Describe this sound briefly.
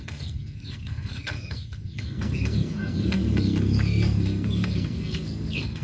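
Chickens clucking, with many quick, high falling cheeps throughout.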